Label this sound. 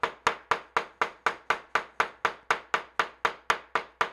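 hammer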